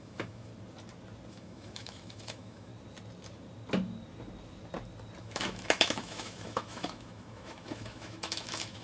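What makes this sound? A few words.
card pack wrapper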